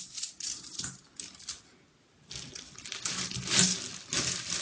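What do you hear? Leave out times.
£2 coins clinking together as they are picked up and sorted in the hand, mixed with the crinkle of the plastic coin bags. The handling goes in spells, with a couple of short pauses.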